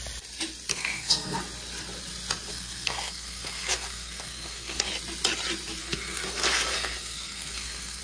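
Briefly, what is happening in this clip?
Tomato and pepper sauce sizzling in a frying pan with eggs in it, with scattered sharp clicks of a metal spoon against the pan.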